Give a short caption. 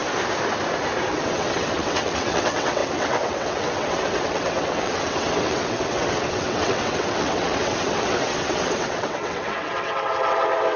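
Freight cars (tank cars, flatcars and covered hoppers) rolling past close by, a steady noise of steel wheels on rail.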